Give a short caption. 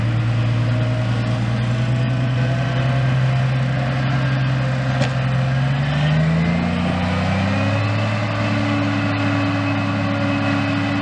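John Deere 8800i forage harvester running steadily while chopping grass, with the tractor hauling the trailer alongside.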